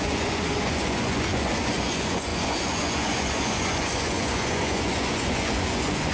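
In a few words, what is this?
freight train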